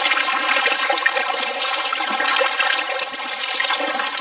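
Water rushing and splashing along the side of a moving Venture Flex 11 kayak's hull: a steady, close wash with small irregular splashes.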